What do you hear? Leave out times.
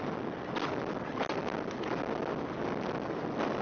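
Steady rush of wind over the microphone of a sunglasses camera on a bike descending fast on pavement. A few short clicks cut through it now and then.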